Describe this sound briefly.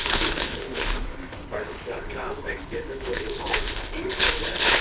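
Foil trading-card packs crinkling as they are flipped through and sorted by hand, in two bouts.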